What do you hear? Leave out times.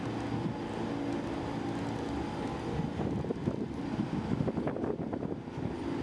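New York City subway train running past on the track: a steady rumble of steel wheels on the rails with a low, even hum.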